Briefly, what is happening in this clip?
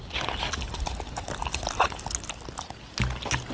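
A dog eating soft minced turkey from a wooden bowl, close to the microphone: irregular chewing, licking and smacking, with many small clicks.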